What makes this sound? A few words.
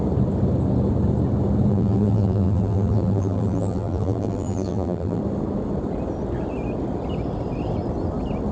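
engine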